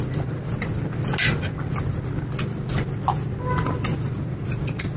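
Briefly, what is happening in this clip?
Chicken biryani being eaten by hand: soft chewing and mouth sounds with a few sharp clicks scattered through, over a steady low hum.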